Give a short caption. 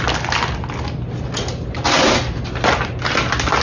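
Plastic packaging of raw turkey breasts crinkling and crackling as it is torn open and handled, in irregular sharp crackles with a few louder ones.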